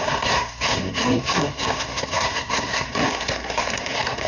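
Dry red lentils (masoor dal) poured from a plastic bag into a plastic container, a dense pattering rattle of grains hitting plastic, with the bag crinkling as it is tipped.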